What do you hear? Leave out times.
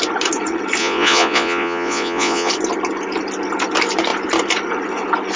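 Water dripping and trickling from boiled yufka dough sheets draining in a plastic colander into a bowl. Irregular small drops and clicks sound over a steady low hiss.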